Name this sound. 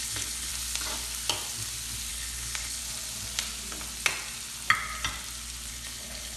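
frying food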